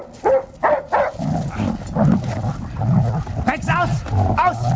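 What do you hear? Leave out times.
A dog barking in short repeated barks.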